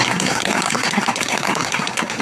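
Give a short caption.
A small group of people applauding: dense, irregular hand clapping.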